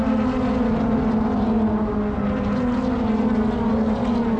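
A pack of NASCAR México race cars and pickup trucks passing on an oval, several V8 engines running together, their pitch falling slowly as they go by.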